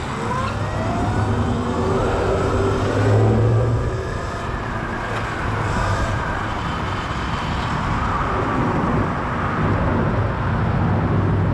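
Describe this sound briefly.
Sur Ron electric dirt bike riding at speed, its electric motor whining and rising in pitch as it accelerates, over a steady rush of wind on the microphone and tyre noise.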